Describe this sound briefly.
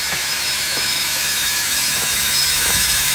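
Steam locomotive approaching at slow speed: a steady hiss of steam and running gear that grows louder as it nears.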